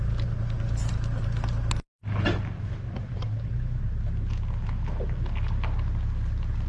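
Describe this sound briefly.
Four-wheel-drive engine running low and steady while reversing a camper trailer.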